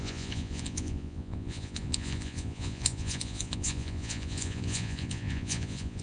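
Metal knitting needles clicking faintly and irregularly as stitches are knitted.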